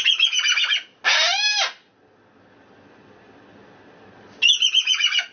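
Moluccan cockatoo calling loudly: a harsh, rapidly pulsing screech, then a pitched call that rises and falls, and after a pause of about two and a half seconds another harsh screech.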